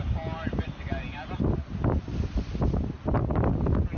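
Wind buffeting the microphone in gusts over the sound of surf, with indistinct voices in the first second or so.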